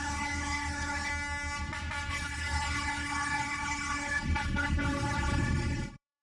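D12E diesel locomotive's air horn sounding one long steady chord for about six seconds, briefly broken twice, over a low rumble. It cuts off abruptly.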